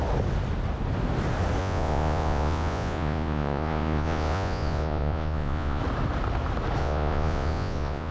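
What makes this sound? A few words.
skiing wind noise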